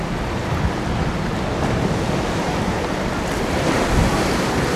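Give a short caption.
Wind buffeting the microphone over choppy river water, with waves lapping and a few brief clicks.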